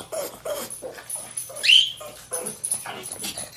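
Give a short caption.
Pug whimpering in quick, repeated short whines.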